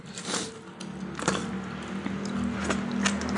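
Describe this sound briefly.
Close-up chewing and crunching of a man eating chicken curry with roti, with many small mouth clicks and bites.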